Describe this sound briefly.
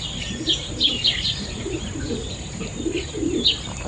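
Many small birds chirping in quick, overlapping calls, with pigeons cooing low and repeatedly underneath for much of the first two-thirds.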